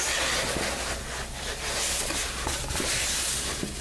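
A cardboard product box being handled and turned in knitted gloves: soft rubbing and scraping of the glove on the box surface, broken by a few light clicks and taps.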